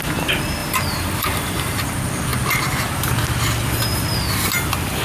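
Scattered light clicks and taps from a butane gas canister and a small portable gas stove being handled, over a steady low rumble.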